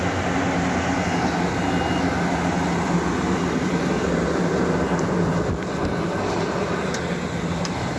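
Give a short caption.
Yanmar HS2000 sugarcane harvester working through standing cane: its 187 hp diesel engine runs steadily under load, mixed with the noise of the cutting and chopping gear.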